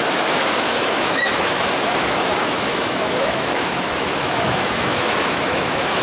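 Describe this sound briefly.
Steady rush of seawater streaming past the hull of a cruise ship under way, an even noise without rhythm.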